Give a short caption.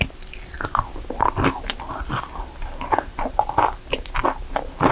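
A person biting and chewing yakgwa cookies, with crisp crunches and irregular sharp clicks of chewing throughout.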